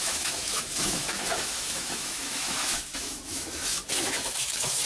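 Cardboard scraping and rustling, with a few light knocks, as a yellow retail box is slid out of a brown shipping carton.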